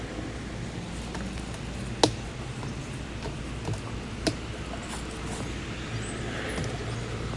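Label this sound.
paintbrush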